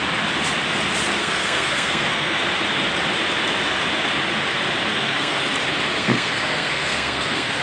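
Steady, even hiss of background noise, with one soft knock about six seconds in.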